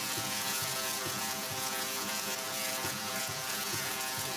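Two singing Tesla coils discharging arcs into a performer's conductive suit. The sparks buzz out a tune: harsh buzzy notes that change several times a second over a steady droning tone.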